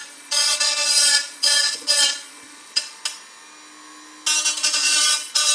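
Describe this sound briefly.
A Black+Decker RT18KA rotary tool runs with a small cut-off disc grinding through a thin tin can, making a loud, high grinding whine.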